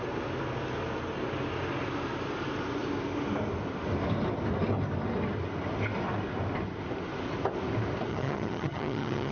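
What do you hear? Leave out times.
Caterpillar 6015B hydraulic mining excavator working: its diesel engine and hydraulics run steadily under load as the bucket dumps dirt and rock into a haul truck and digs into the pile.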